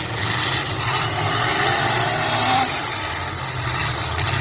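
Engines of several demolition derby cars running and revving together, a loud, steady mechanical din.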